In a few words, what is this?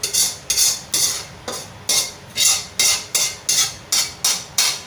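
spatula and wok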